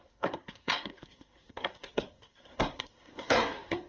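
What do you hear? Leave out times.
About two dozen sharp, irregular blows struck on a wooden stump to split off its sawn top.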